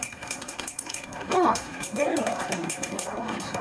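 A plastic zipper storage bag crinkles and rustles in quick small crackles as a child's hands dig deli meat out of it.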